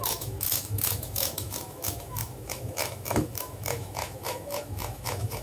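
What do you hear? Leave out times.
Teeth of a plastic comb scratched close to a microphone.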